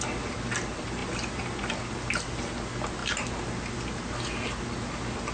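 Close-miked chewing of ribeye steak: irregular short wet mouth clicks and smacks, about seven in the space of a few seconds, over a faint steady low hum.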